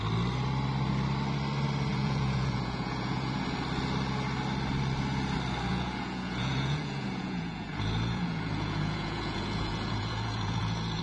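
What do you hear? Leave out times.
Kubota tractor's diesel engine running as the tractor pushes a front blade through deep paddy-field mud. The engine note sags and climbs back several times as the revs change.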